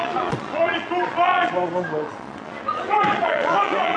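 A football being kicked during play: a sharp thud about half a second in and another about three seconds in, among players' shouts on the pitch.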